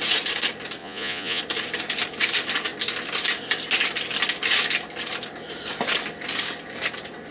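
A clear plastic bag being handled, crinkling in quick irregular crackles and clicks.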